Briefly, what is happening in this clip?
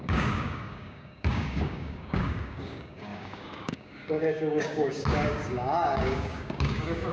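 Basketball bouncing on a hardwood gym floor, each bounce echoing in the large hall.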